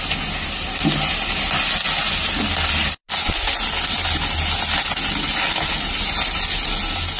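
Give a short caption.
Ginger-garlic paste and chopped green chilli sizzling in hot oil in a non-stick frying pan.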